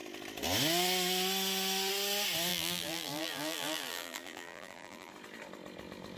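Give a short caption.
Two-stroke chainsaw idling.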